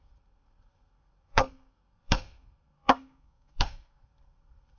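Four hard blows of a black plastic pipe onto a Casio G-Shock watch strapped to a wooden plank on a tree stump: sharp whacks about three quarters of a second apart, each with a brief ring.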